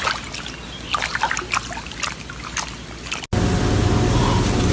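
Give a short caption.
Wet mud and water sloshing and squelching with small irregular splashes and clicks as a pig wallows in a mud puddle.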